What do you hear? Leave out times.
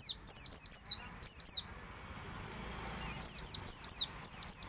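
Caged omyokan songbird twittering ('ngeriwik').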